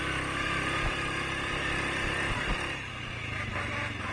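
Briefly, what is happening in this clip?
ATV engine running as the quad rides a dirt trail, its pitch rising and falling with the throttle.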